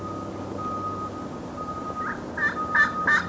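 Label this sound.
turkey call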